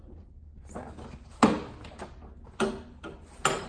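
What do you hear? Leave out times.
Stiff art-print sheets being handled at a paper cutter: a series of sharp paper rustles and flaps as the prints are flipped through and laid down.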